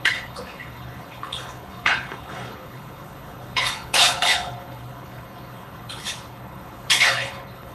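Metal cooking utensils clinking against cookware: about eight irregular strikes with a short ring, the loudest a quick cluster about four seconds in and another near the end, over a steady low hum.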